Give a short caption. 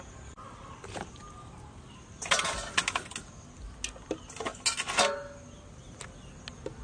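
Scattered knocks, clinks and rustles of food being handled in a stainless-steel cooking pot, bunched in a few short clusters, over a steady high chirring of insects.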